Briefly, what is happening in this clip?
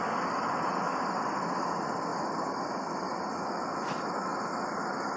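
Evening chorus of crickets and other insects: a steady high ringing with a fast pulsing trill above it, over a broad rushing noise that slowly fades.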